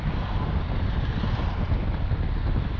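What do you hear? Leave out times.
Wind buffeting the microphone over the steady low rumble of a moving vehicle's road and engine noise.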